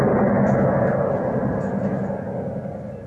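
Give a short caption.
A low, dense rumbling roar that fades out steadily.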